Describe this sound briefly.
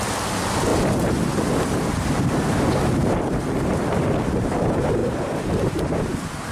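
Wind buffeting the camera's microphone: a loud, gusting low rumble.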